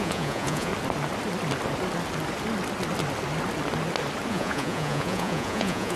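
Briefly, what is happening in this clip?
Steady rain patter with scattered sharper drop clicks, two of them standing out. A faint, wavering voice murmur sits low beneath it.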